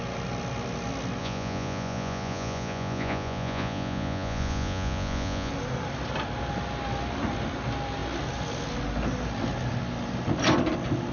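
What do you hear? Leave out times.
Diesel engine of a tracked excavator running steadily as it digs soil.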